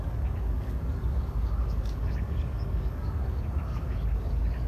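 Scattered short bird chirps over a steady low rumble on the microphone.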